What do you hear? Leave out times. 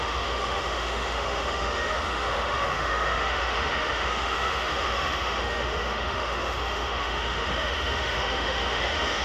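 Twin jet engines of a Boeing 737 running at low power on the ground: a steady whine over a low hum that grows gradually louder as the airliner moves off and taxis past.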